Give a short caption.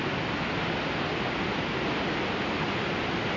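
Whitewater of a fast mountain river rushing over boulders in rapids: a steady, loud, unbroken rush of water.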